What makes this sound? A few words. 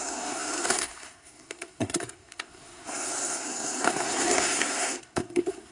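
compactor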